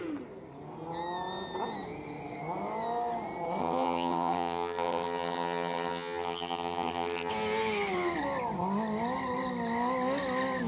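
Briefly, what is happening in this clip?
Sport motorcycle engine revved hard up and down over and over during stunt riding, with a couple of short bursts of tyre noise as the rear wheel slides.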